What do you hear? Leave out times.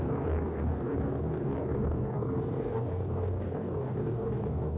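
A loud, steady low drone with a dense rumbling hum and held tones, unbroken throughout.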